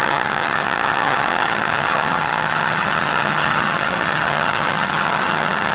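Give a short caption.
Skoda car running steadily on a roller test stand, its driven wheels spinning on the rollers: a continuous, even rolling hum and whine with the engine running underneath.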